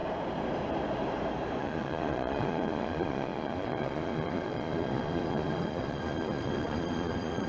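PATH rapid-transit train rolling alongside an underground station platform as it pulls in and slows: a steady, loud rumble of wheels on rail, with faint high tones above it.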